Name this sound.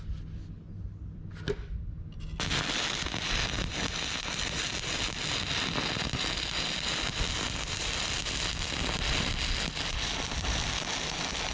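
welding arc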